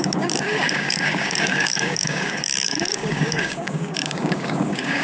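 Small spinning reel's mechanism clicking and buzzing in irregular bursts as it is worked by hand, busiest in the first three seconds or so.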